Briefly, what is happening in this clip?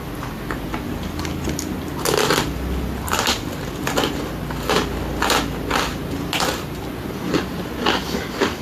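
Crunching and chewing of a mouthful of Pocky chocolate-coated biscuit sticks: irregular crisp crunches.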